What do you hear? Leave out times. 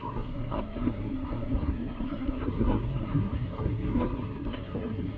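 Underwater ambience recorded on the dive: a low rumble with irregular crackling clicks scattered throughout.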